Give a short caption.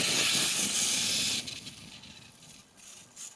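HPI Savage Flux RC monster truck driving on snow: its brushless electric motor whines and its tyres churn through the snow with a hiss.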